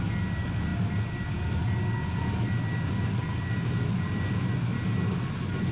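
Light-rail train running: a loud, steady low rumble with thin, steady high electric whines over it.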